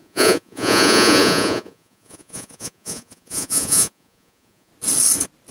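Large straight razor scraping through lathered stubble on the cheek: a series of short strokes with pauses between them, one longer stroke about a second in.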